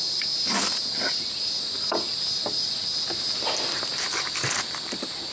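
A ferro rod scraped down into a bundle of resinous fatwood shavings, a short rasp about half a second in that lights the tinder, then a few faint clicks and ticks as it catches and burns. Steady insect chirring runs underneath.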